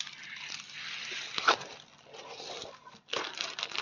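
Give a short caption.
Packaging crinkling as it is handled, irregular and crackly.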